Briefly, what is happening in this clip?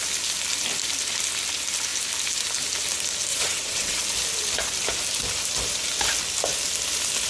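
Sliced onions sizzling in hot sesame oil in a nonstick wok, stirred with a wooden spoon that scrapes and clicks against the pan.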